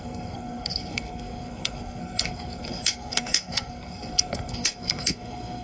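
Long-necked utility lighter's igniter clicking over and over, about a dozen sharp irregular clicks, as it is tried until the flame catches near the end.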